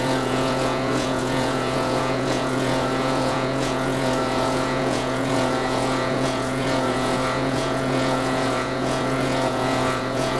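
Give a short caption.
1930s German Jürgens copying lathe running, its fast-spinning knives cutting the outside shape of a wooden clog while tracing a model. Steady, loud machine hum under a continuous dense noise of wood being cut.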